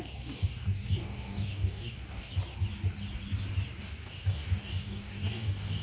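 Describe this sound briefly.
Chickens clucking now and then over a continuous fast, high chirping in the background.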